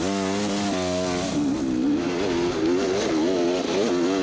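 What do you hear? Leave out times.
Two-stroke enduro dirt bike engine revving hard, its pitch rising and falling with the throttle as it climbs a muddy trail.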